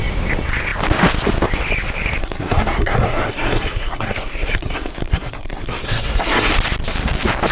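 Space radio-wave recording of Ganymede played as audio: dense crackling static full of rapid clicks, with a short high whistle about two seconds in.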